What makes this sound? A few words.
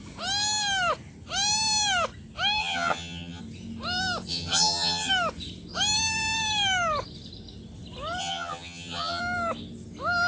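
kitten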